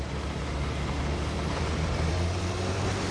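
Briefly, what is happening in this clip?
Vehicle engine running, heard from inside the cab as it drives over rough ground.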